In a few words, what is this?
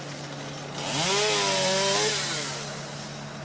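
chainsaw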